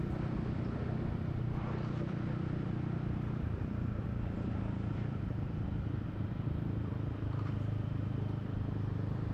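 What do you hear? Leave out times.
Yamaha XSR155's single-cylinder engine running under a riding load in city traffic, its pitch rising and falling with the throttle, heard from the rider's helmet with wind and road rumble.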